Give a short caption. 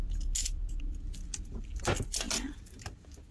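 A merchandise package being handled and opened by hand: a few sharp clicks and light rattling.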